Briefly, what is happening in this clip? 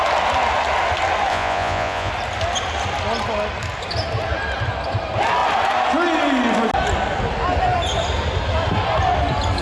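Live college basketball game heard from the stands: a basketball bouncing on the hardwood court under a steady murmur of crowd voices. Several brief swells of crowd noise rise out of it.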